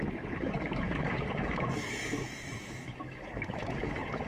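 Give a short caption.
Scuba diver breathing through a regulator underwater.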